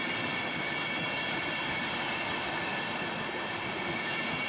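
Deutsche Bahn Intercity passenger coaches rolling slowly past on the rails: a steady rumble of wheels on track, with a faint, steady high-pitched squeal over it.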